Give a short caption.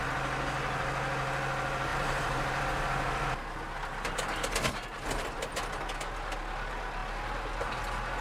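Tractor engine running steadily under way, heard from inside the cab.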